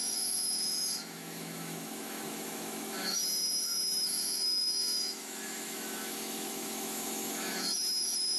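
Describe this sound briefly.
Milling machine cutting a round metal workpiece.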